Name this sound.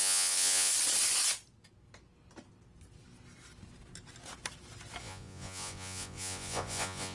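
hiss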